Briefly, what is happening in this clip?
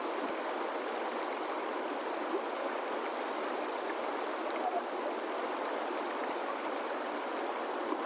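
Shallow mountain stream rushing over rocks and boulders, a steady, even rush of water.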